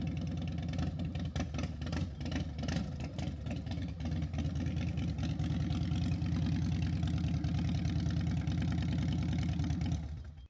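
Harley-Davidson V-twin motorcycle engine running loudly as the bike is ridden off at low speed. The engine sound cuts off suddenly near the end.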